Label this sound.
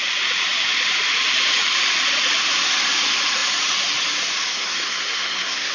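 forest ambience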